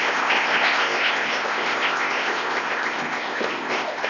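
An audience applauding steadily, the dense clapping of a full hall.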